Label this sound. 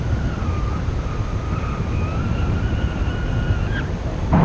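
wind noise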